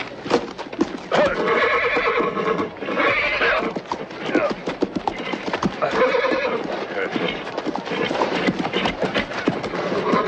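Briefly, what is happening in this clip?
A horse whinnying again and again and stamping its hooves as it rears and fights against a rope.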